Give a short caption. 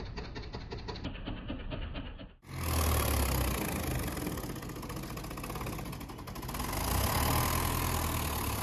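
Belarus tractor's diesel engine running under load as it pulls a fully loaded trailer, its low rumble swelling and easing several times.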